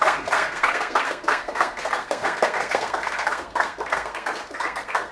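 A group of people applauding: many overlapping hand claps, growing a little quieter toward the end.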